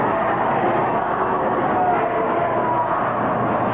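Arena crowd noise: a steady din of many voices, with a few scattered shouts a couple of seconds in.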